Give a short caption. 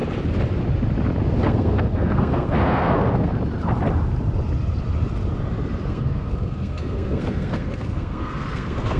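Wind buffeting the microphone of a camera riding on an electric mountainboard, over a steady rumble from the board's wheels rolling on a dirt trail. A thin pitched whine rises and falls now and then, as the board speeds up and slows.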